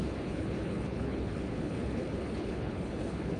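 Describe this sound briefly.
Steady low cabin noise of an Airbus A320-family airliner's jet engines and rushing airflow during the climb after takeoff, heard from inside the cabin.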